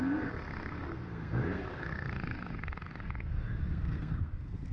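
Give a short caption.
Yamaha YZ250F's four-stroke single-cylinder engine revving up and dropping off again, over and over, as the bike is ridden hard round a motocross track, heard from a camera on the bike.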